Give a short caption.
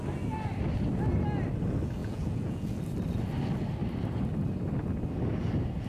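Steady wind rumbling on the microphone of a moving chairlift.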